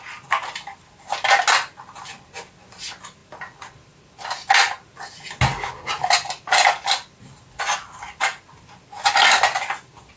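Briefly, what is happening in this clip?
Hard plastic parts of a toy bulldog and its orange base being handled and fitted together: a string of irregular clicks, taps and small rattles of plastic on plastic.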